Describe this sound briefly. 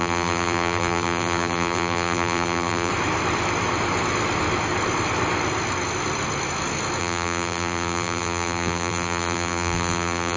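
Diesel engine of a Kirovets K-700-series articulated tractor idling steadily while the tractor sits stuck in deep snow.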